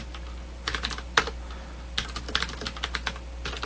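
Computer keyboard typing in quick runs of keystrokes, including repeated Backspace presses, with one louder key strike about one and a half seconds in. A steady low hum lies underneath.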